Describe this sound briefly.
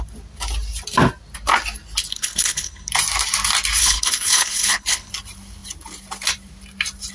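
Scissors snipping through a printed paper picture.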